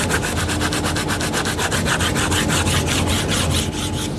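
Stylus scrubbing rapidly back and forth on the Quantel Paintbox graphics tablet, about seven or eight strokes a second, as colour is worked into the image.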